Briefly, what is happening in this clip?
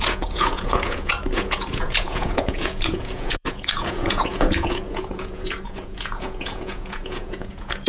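Close-up mouth sounds of a person eating mutton paya (goat trotter curry) with rice: irregular wet chewing, biting and crunching.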